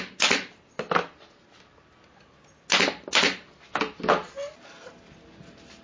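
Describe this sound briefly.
Sharp wooden clacks and knocks, irregular and often in close pairs, as wooden strips and small wooden spacer blocks are handled, laid against each other and set down on the workbench.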